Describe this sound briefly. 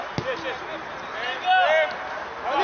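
Intermittent shouting by players and coaches on an open football pitch, with the occasional thud of the ball being kicked.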